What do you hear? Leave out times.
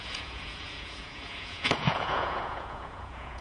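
Vulcan 2.5-inch green peony shell rocket: the hiss of its climb fading away.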